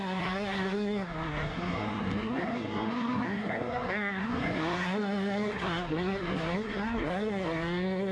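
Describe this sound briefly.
TM 125cc two-stroke motocross engine revving hard under race throttle, its pitch rising and falling again and again as the throttle is opened and shut.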